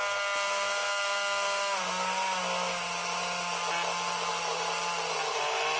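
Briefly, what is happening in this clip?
Homemade mini table saw's 12-volt DC motor spinning its blade with a steady whine.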